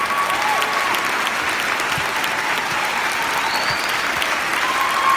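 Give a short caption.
Audience and band applauding: dense, steady clapping.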